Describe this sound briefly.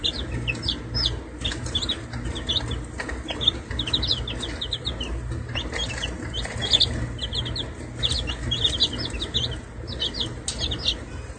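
A brood of six-day-old chicks (Saipan jungle fowl, Oxford Old English Game, Ameraucana and Phoenix crosses) peeping continuously, many short high peeps overlapping one another, over a faint steady low hum.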